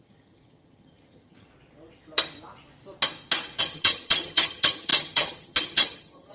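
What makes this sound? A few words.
drill press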